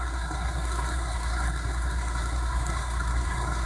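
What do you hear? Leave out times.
A motor vehicle's engine running steadily at an even speed.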